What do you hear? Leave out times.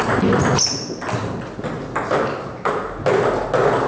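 Table tennis ball clicking off bats and table in repeated back-and-forth strokes of rallies, with people talking in the background.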